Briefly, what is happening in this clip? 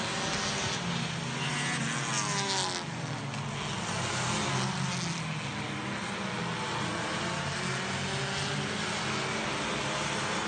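A pack of compact race cars running hard around an oval track, their engines droning together. Engine notes rise and fall as cars pass.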